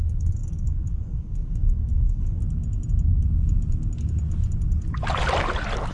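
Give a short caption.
Wind rumbling on the microphone.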